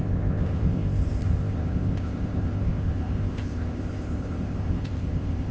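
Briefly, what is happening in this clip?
Car's engine and road noise heard from inside the cabin while driving slowly.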